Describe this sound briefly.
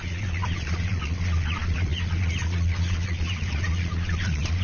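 A large flock of 23-day-old broiler chickens in a closed house, many birds clucking and calling at once in continuous chatter. A steady low hum runs underneath.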